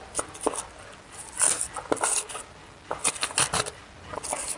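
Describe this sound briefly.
Cling film being peeled and unrolled off a boiled chicken sausage by hand: faint, scattered crinkling and crackling of the plastic wrap, with a few sharper clicks.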